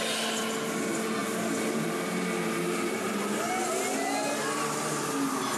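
A fairground ride running, its machinery giving a loud, steady hum with held tones, over general funfair din; a few wavering tones rise and fall about three and a half seconds in.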